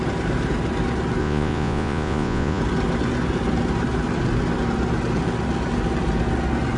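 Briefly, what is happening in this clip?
John Deere 6300 tractor's diesel engine running steadily under load, heard from the cab, while it pulls a ditcher that cuts a ditch and throws soil.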